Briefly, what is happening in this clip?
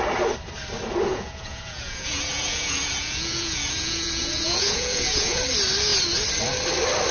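Electric motor and geartrain of an Axial SCX10 Jeep RC crawler whining as it climbs out of a rut, the pitch rising and falling with the throttle.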